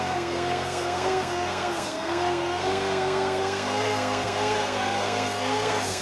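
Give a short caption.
Modified Ford Mustang's engine held at high revs during a burnout, the revs wavering up and down without letting off while the rear tyres spin and smoke.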